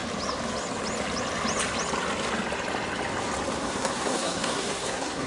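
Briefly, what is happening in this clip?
Shallow rocky stream trickling steadily over stones.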